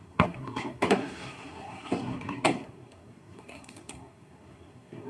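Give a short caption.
Steel ladle stirring thick kheer in a stainless steel pot, scraping and clinking against the metal.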